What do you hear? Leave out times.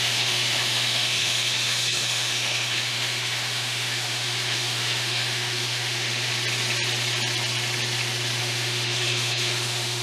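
Marinated chicken pieces sizzling as they fry in hot oil in a wok, the sizzle swelling and easing, with a few light clicks as tongs move the pieces. A steady low hum runs underneath.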